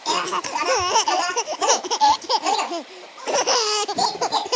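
Children laughing in high-pitched bouts, with a short break about three seconds in.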